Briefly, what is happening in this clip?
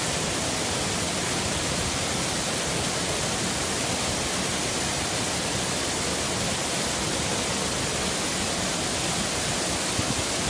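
Small man-made waterfall: water pouring in a sheet over a wall into a pool, a steady rushing.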